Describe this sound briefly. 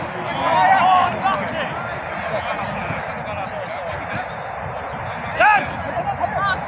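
Indistinct shouts and calls from footballers across the pitch over steady outdoor background noise, with a few sharp thuds of the ball being kicked.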